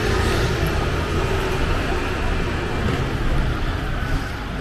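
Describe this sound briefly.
Steady, low-pitched background noise of city street traffic.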